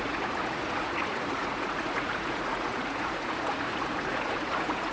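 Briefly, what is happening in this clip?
Steady rushing of a stream flowing over rocks.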